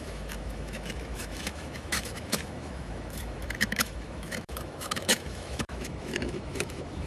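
Knife blade scraping and clicking against the shell of a large freshwater mussel as it is worked into the gap between the two halves to pry it open. Irregular sharp clicks and scrapes, the loudest near the end.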